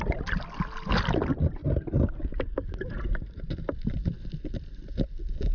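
Seawater sloshing and splashing around a diver at the surface, with many sharp slaps and a steady low rumble.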